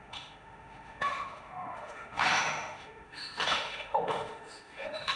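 Badminton rackets hitting a shuttlecock back and forth in a rally: about six sharp cracks, roughly one a second, the hardest about halfway through, with players' voices in between. The hits echo in a large hall.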